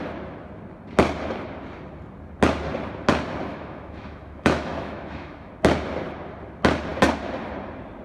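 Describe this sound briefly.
Aerial fireworks bursting overhead.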